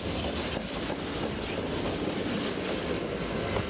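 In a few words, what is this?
freight train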